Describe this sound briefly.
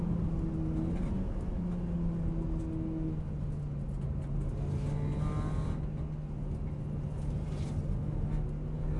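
Car engine heard from inside the cabin, pulling through the gears. Its note climbs under acceleration and drops back at each gear change, several times over, with steady road noise underneath.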